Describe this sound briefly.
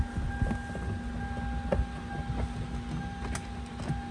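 Hand work on a car: scattered sharp clicks and knocks of tools and parts as bolts are undone.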